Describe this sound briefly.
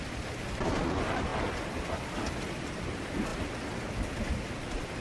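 Heavy rain falling steadily.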